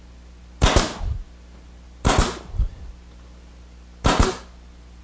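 Grex 1850GB 18-gauge pneumatic brad nailer firing three times, driving brads into plywood: three sharp double cracks about a second and a half to two seconds apart.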